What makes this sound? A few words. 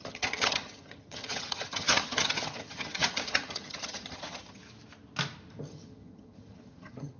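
paper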